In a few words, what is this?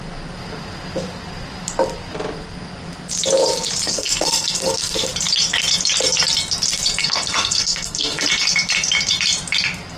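frying food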